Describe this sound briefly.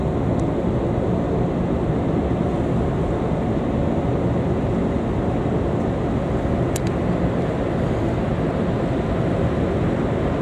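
Car ferry underway: a steady low engine drone under an even rushing noise.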